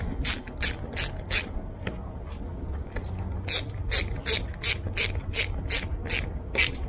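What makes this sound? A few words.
ratchet wrench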